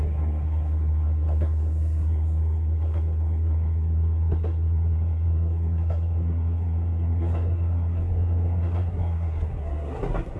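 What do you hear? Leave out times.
Diesel railcar under way: a steady low engine drone.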